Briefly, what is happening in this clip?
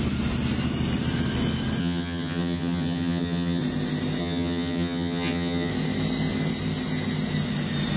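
Landing craft's engine running steadily with a low drone.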